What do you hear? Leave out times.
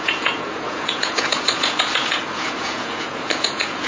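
Crisp crinkling and rustling of tissue paper and shredded paper filler in a cardboard box as a puppy noses through it.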